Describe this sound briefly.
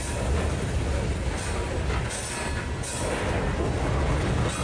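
Loaded coal hopper cars of a freight train rolling past: a steady rumble of steel wheels on rail, with a few clacks and a high-pitched wheel hiss and squeal over the top.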